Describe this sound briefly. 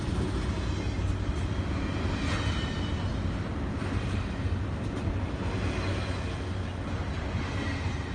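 Norfolk Southern double-stack intermodal freight train approaching and passing: a steady low diesel rumble from the locomotives.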